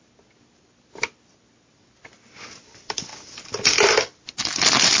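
Clear plastic wrapping crinkling as the bagged media basket is handled and pulled out of an Eheim Classic 250 canister filter, starting about four and a half seconds in. Before that it is nearly quiet apart from a single click and a short knock.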